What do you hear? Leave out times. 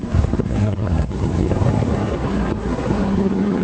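DJI Phantom quadcopter's motors and propellers buzzing steadily, heard close-up from the camera mounted on the drone itself.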